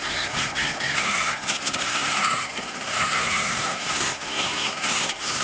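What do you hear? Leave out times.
Hand-held turning tool cutting a large log spinning on a wood lathe: a steady hissing scrape as the edge peels off shavings, with rapid irregular ticking and a faint whine that comes and goes.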